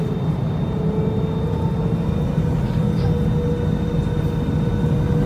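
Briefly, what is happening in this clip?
Jet airliner's engines heard from inside the cabin: a steady rumble with whining tones that slowly rise in pitch.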